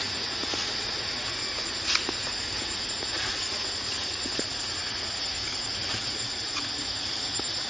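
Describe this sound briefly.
Steady high-pitched insect drone over a constant hiss.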